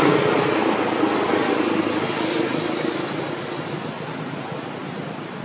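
A motor vehicle's engine and road noise, fading steadily away.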